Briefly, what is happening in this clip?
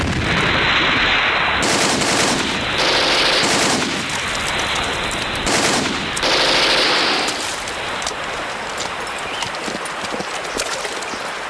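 Film battle soundtrack of sustained gunfire, rifle shots and automatic bursts.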